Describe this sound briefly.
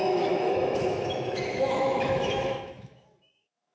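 Volleyball rally sounds in a sports hall: ball hits, players' shoes on the court and shouting.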